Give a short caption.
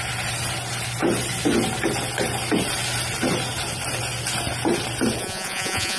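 Chicken pieces sizzling as they are sautéed in a pot, stirred with a wooden spatula. Steady frying hiss, with irregular knocks and scrapes of the spatula against the pot.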